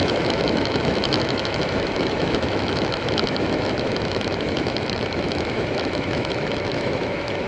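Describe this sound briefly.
Buell 1125R's 1125 cc V-twin running at speed on the open road, mostly heard as a steady rush of wind and road noise.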